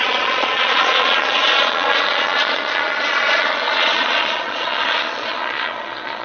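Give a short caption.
Small gas-turbine engine of a radio-controlled model jet in flight, a steady rushing whine.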